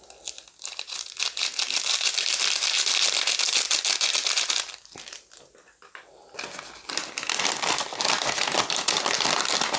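Close-up crinkling of packaging: a small sachet of chili seasoning powder being emptied into a paper French-fries bag, then the paper bag rustling and crumpling as it is handled and folded shut. Two long stretches of dense crinkling with a short pause between them, about four and a half seconds in.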